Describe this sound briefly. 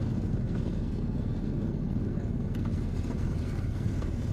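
Small-engined motor draisine running along narrow-gauge track: a steady engine drone with wheel clatter on the rails.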